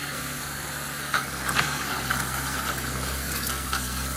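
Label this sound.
bulldozer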